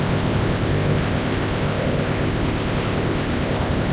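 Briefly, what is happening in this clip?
Sonex homebuilt light aircraft's engine and propeller at full power through the takeoff roll and climb-out, a steady loud drone. Heard from a camera mounted outside on the airframe, so wind rushing over the microphone dominates.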